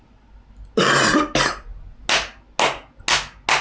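A short throaty vocal burst, like a cough or laugh, then four sharp hand claps about half a second apart.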